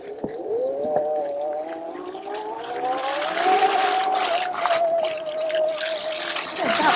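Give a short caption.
Electric trials bike motor whining, its pitch wavering with the throttle.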